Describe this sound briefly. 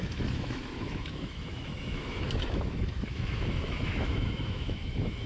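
Mountain bike rolling fast down a packed-dirt trail: wind buffeting the action-camera microphone over the rumble of the tyres on the dirt, rising and falling with the terrain.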